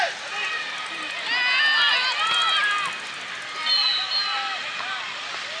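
Several high voices shouting and calling out at once over an outdoor football match, loudest about two seconds in, with lone calls after.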